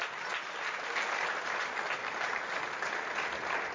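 Audience applauding: dense, steady clapping from many hands, easing off a little near the end.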